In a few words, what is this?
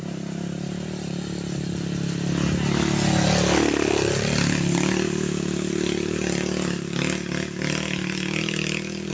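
motorcycle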